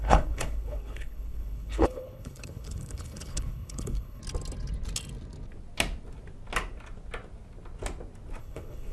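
Scattered clicks, taps and light knocks from a GTX 1060 graphics card being fitted into a PC's motherboard slot and its power cable being plugged in, with one sharper knock that rings briefly about two seconds in.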